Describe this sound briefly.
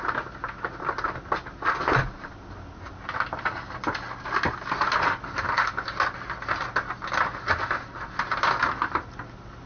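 Scratchy pen strokes and small taps on paper in irregular bursts.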